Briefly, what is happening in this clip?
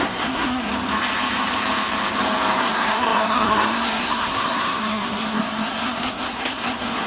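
Motor-driven chaff cutter (forage chopper) running steadily and chopping grass stalks fed into it for cattle feed. The whine shifts a little in strength as armfuls of stalks go through.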